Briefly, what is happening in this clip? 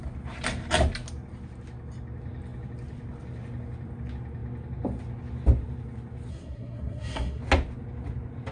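Knife and fish being worked on a wooden cutting board.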